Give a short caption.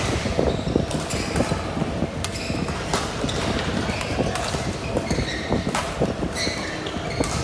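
Badminton rally: sharp, irregular racket strikes on the shuttlecock and players' footfalls on the court, with short high squeaks of shoes, echoing in a large hall over steady background noise.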